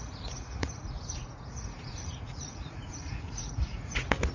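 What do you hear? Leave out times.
Outdoor ambience with birds chirping over and over in the background, with a low steady hum of surroundings.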